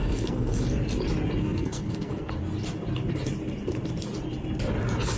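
A person chewing food with the mouth, giving many short wet clicks. Near the end, sauce-covered fried chicken is handled with the fingers, and the clicks get a little louder.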